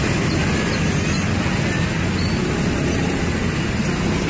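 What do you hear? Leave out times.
Small motor scooter engines running close by as scooters pull out of a gateway and ride off along the road.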